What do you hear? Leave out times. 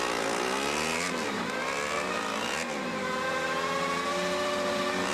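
Motocross bikes revving hard in a burnout, their engines rising and falling again and again with the rear tyre spinning against the wooden deck.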